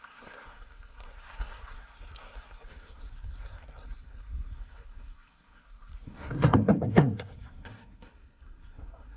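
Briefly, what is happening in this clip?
Knocks and scrapes on a canoe hull over a low rumble of moving water.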